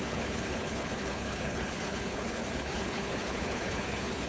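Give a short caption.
Steady, unbroken machine noise with a faint low hum, as of heavy machinery running at a constant speed.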